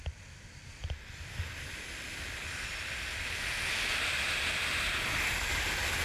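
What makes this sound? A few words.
wind noise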